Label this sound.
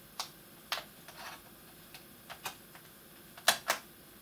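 hand tool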